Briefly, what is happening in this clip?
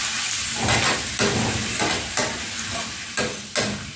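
Cut pieces of pappadam frying in hot oil in a nonstick pan.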